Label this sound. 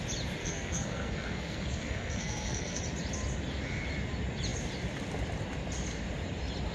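birds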